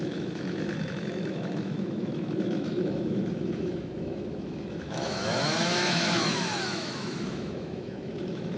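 Chainsaw idling, then revved up into a cut for about two and a half seconds past the middle, its pitch rising and falling under load before it drops back to idle.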